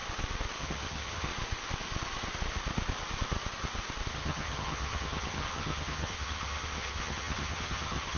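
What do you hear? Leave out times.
Large band sawmill ripping a dry teak log into boards: a steady, loud hiss of the blade cutting through the wood.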